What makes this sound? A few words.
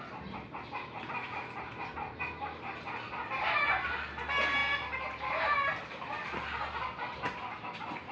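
chicken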